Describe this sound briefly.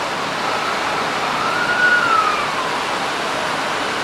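Heavy downpour of rain falling steadily.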